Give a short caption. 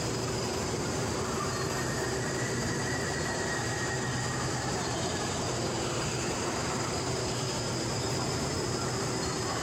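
Steady mechanical hum and hiss.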